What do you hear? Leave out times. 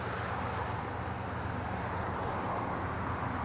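Road traffic passing close by on a bridge roadway: a steady wash of car engine and tyre noise that swells and eases as vehicles go past.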